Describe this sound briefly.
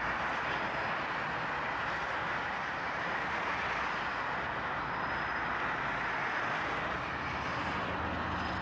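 Canadian Pacific diesel freight locomotive approaching and passing beneath.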